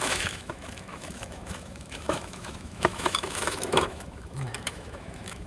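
Gloved hand digging and scraping through loose soil, dead leaves and buried metal scrap: scattered short scrapes, rustles and small knocks.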